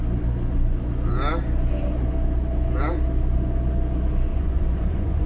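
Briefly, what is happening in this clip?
In-cab drone of a Ford Transit 2.4 TDCi diesel van driving at a steady speed: engine and road noise with a faint steady whine.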